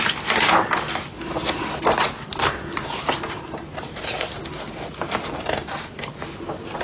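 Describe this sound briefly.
Paper pages of a thin paperback book being turned and handled: soft rustles and swishes.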